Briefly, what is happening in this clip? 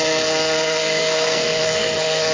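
Helipse HE 300 unmanned helicopter in flight, its 121.6 cc two-stroke engine and rotors running at a steady, even pitch.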